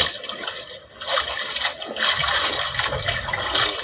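Seawater splashing and lapping around a small wooden outrigger boat in irregular surges.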